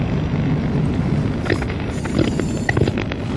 Radios on the Vltava beach
Radios on the Smíchov beach near Železniční most are being re-tuned in realtime according to sounds of Vltava - Moldau. Underwater sonic landscapes and waves of local boats turn potentiometers of radios. Small radio speakers bring to the river valley voices from very far away…
6 April 2011, 13:49